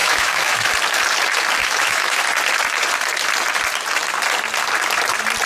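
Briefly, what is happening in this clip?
Audience applauding: dense, steady clapping from many hands.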